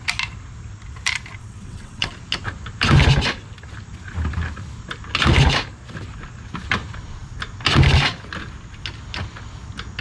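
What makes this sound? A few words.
ATV starter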